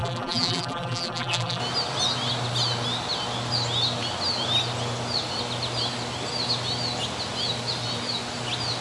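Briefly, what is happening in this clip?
Small birds chirping.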